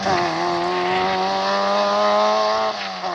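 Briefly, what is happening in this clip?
Rally car engines under hard acceleration, growing louder as they approach, the pitch climbing through each gear and dropping back at every upshift. Three such runs follow one another, each cut off abruptly.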